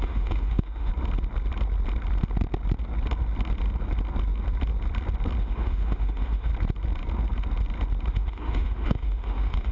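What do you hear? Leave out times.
Mountain bike riding fast over a stony dirt track, heard from a handlebar-mounted camera: a loud, steady rumble of wind buffeting the microphone and tyres on gravel, with many small rattles and knocks from the bike.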